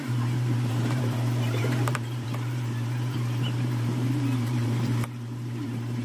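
Steady low electrical hum, dipping slightly about four and a half seconds in, with a few faint plastic clicks and taps as a smartphone's frame is pressed and snapped shut by hand.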